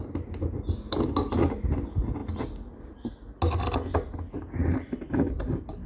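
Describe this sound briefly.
Irregular metal clinks and knocks of a ring spanner turning the bolts on a washing machine drum's spider flange, with the spanner knocking against the flange.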